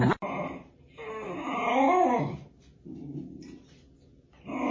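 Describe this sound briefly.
A dog vocalizing.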